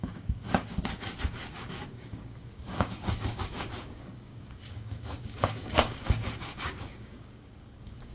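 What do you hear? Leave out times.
Kitchen knife slicing through raw hake fillet on a wooden cutting board: three runs of quick strokes, the blade knocking on the wood.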